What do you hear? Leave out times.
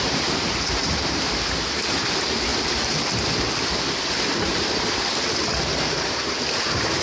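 Continuous splashing and churning water from a swimmer's arm strokes and kicks in an indoor pool, over a steady hiss of pool-hall noise.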